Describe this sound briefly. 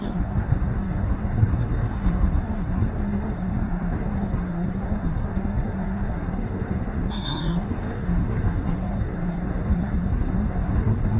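Steady low engine and road rumble heard from inside a moving long-distance bus.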